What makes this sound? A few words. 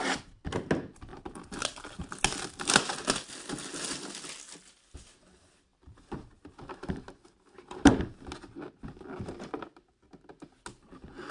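box opening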